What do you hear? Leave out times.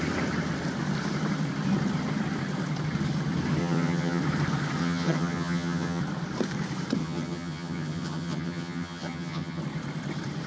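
Vehicle engine idling and running slowly, a steady low hum.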